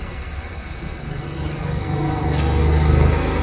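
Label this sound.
vehicle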